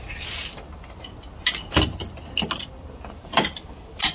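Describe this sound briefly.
Scattered clicks, clinks and knocks of hands working on a car's front lip spoiler and handling loose metal nuts and bolts on concrete.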